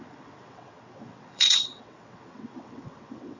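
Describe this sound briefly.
Wheat beer trickling faintly from a swing-top glass bottle into a foamy glass.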